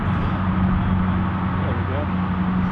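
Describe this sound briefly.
A car engine idling steadily with an even, low hum, and voices faint in the background.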